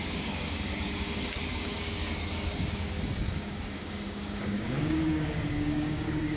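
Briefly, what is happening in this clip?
Narrow-gauge Hokusei Line electric train moving slowly, a low rumble under a steady motor hum.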